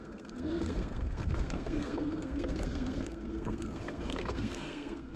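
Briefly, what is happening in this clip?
Bicycle rolling over a rough, stony trail: steady tyre and ride noise with scattered rattles and knocks from the bike.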